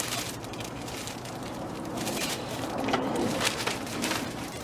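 Clear plastic zippered bag crinkling and rustling as it is handled and lifted out of a cardboard box: irregular crackles throughout.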